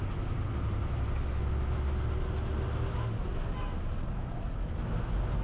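Ashok Leyland diesel bus engine running under way, a loud steady low drone heard from inside the cabin over a rushing road noise; the deepest part of the hum eases a little about three seconds in.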